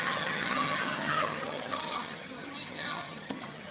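Indistinct voices of spectators and coaches calling out across a gymnasium, several overlapping at once, with one sharp knock about three and a half seconds in.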